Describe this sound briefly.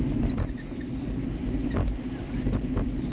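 Wind noise on the microphone of a GoPro Hero Session action camera riding on a road bike in a bunch of racing cyclists, over the sound of the bikes rolling on asphalt, with a few sharp clicks.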